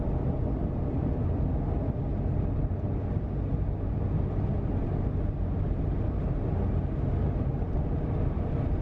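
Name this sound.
car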